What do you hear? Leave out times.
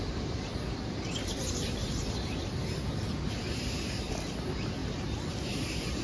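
Steady outdoor background hiss with a few faint, short chirps scattered through it.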